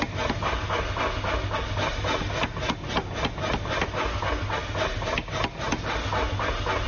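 Power hammer striking a glowing bar of thick car leaf-spring steel in a fast, uneven run of blows, over a steady low hum.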